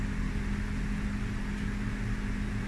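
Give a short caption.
Steady low machine-like hum with one constant tone under a faint even hiss, unchanging throughout; no clear clinks of the serving spoon stand out.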